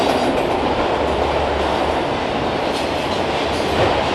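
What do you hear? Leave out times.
Norfolk Southern freight train of autorack cars rolling past: steady rumble and clatter of steel wheels on the rails.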